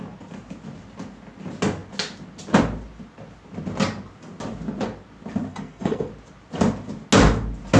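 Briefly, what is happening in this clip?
Hard plastic panels of a five-tier plastic cabinet knocked and snapped into place by hand: an irregular string of sharp knocks and clacks.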